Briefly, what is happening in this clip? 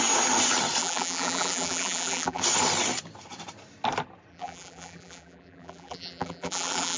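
Ryobi cordless drill with a twist bit boring a ring of small holes through a white-faced wooden board. It runs in many short on-off bursts.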